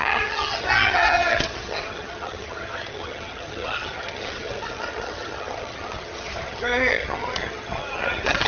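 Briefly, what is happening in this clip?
Boxing arena ambience: voices shouting and calling out throughout, with sharp slaps of gloved punches landing now and then.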